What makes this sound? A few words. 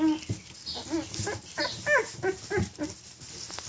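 puppy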